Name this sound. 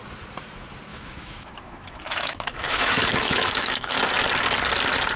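snail shells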